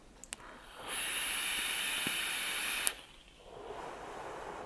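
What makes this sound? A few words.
vape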